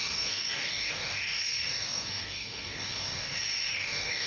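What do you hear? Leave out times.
BAC Jet Provost's Viper turbojet whining loudly on a low approach, coming in toward the listener and nearly overhead: a steady high-pitched whistle over a rushing roar whose tone sweeps up and down as the jet nears.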